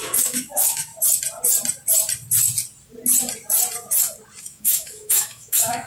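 Tailor's shears snipping through trouser cloth in a steady run of short cuts, about three a second, with a couple of brief pauses as the blades are repositioned.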